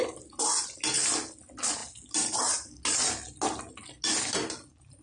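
Slotted steel spatula stirring and scraping thick, ghee-rich ash gourd halwa in a stainless-steel kadai: a run of wet scraping strokes, about two a second, that stops about three-quarters of the way through. The halwa has reached its finished consistency.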